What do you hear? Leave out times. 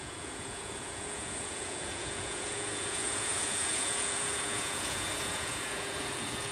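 DB class 628.2 diesel multiple unit moving off and passing: engine running under power with the wheels on the rails.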